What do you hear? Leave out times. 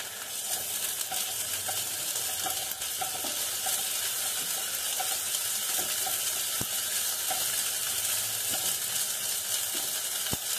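Chopped onions sizzling in oil in a nonstick pan as they brown, with a silicone spatula scraping and stirring them.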